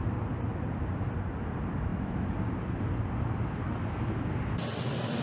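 Steady low outdoor rumble. About four and a half seconds in it gives way to a brighter indoor background noise.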